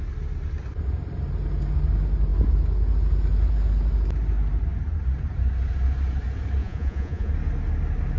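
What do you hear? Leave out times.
Car driving, heard from inside the cabin with a window open.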